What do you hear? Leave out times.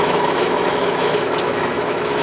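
Drill press running steadily, its bit boring a 7/8-inch hole through a pine pulley blank, a constant motor hum under the sound of the bit cutting wood.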